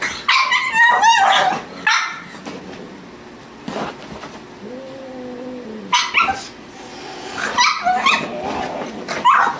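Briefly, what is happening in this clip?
Pug barking in repeated bursts of quick, sharp barks.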